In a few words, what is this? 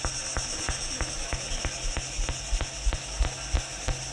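clicking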